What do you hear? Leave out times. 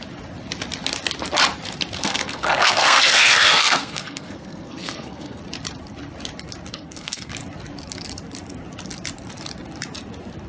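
Plastic packaging crinkling and tearing.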